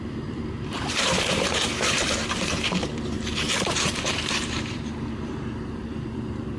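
Dry hay and fur nesting material rustling and crackling as baby rabbits wriggle and jump in their nest, for about four seconds starting half a second in. A steady low hum runs underneath.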